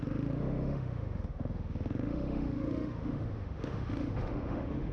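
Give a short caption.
Husqvarna 701 Enduro's single-cylinder four-stroke engine, heard from the bike itself, repeatedly opening up and backing off as it is ridden over a rough dirt trail, with knocks and clatter from the bike and ground mixed in.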